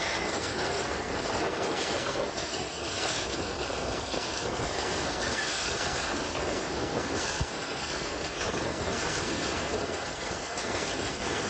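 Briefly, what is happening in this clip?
Passenger train running at speed, heard from an open coach window: a steady loud rumble with the clatter of wheels over rail joints.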